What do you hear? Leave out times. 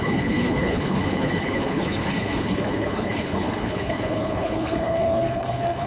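Class 387 electric multiple unit pulling out and accelerating, its traction motors whining in a tone that climbs steadily in pitch. Under the whine is the running noise of the wheels on the rails, and a steady high tone sounds throughout.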